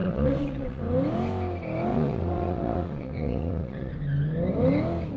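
Supercharged 5.8-litre V8 of a 2014 Shelby GT500 Super Snake revving up and down in repeated surges, its note rising and falling about once a second as the clutch is worked.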